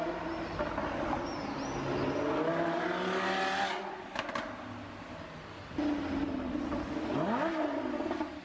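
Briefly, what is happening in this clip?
Lamborghini Huracán's V10 engine accelerating up the hill.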